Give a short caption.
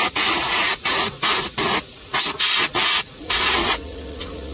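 Airbrush with a paint jar spraying paint, its air hiss starting and stopping in many short bursts as the trigger is pressed and released.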